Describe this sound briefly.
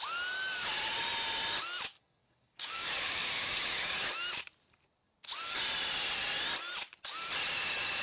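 DeWalt DCD999 FlexVolt Advantage brushless hammer drill on high speed (mode 3) boring a 1-1/2-inch Speed Demon bit into treated lumber.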